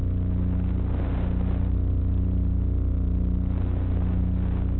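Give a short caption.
Electric motor and propeller of an FPV drone running at a steady throttle, a loud even hum heard through the onboard camera's microphone. Brief bursts of hiss come and go.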